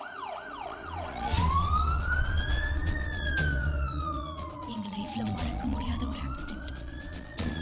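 Ambulance siren, first a fast repeating yelp that switches about a second in to a slow wail rising and falling twice. Under it run a low rumble of the moving vehicle and many sharp clicks.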